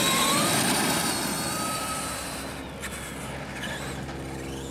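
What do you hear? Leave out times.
Radio-controlled Traxxas monster truck driving on a dirt track: a high motor whine and the noise of its tyres on gravel swell and fade several times as it speeds past close by and moves away again.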